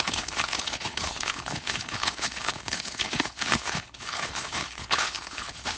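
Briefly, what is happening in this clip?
Plastic zip-top bag crinkling continuously as it is squeezed and kneaded by hand, with a few brief pauses, working food colouring through the sugar inside.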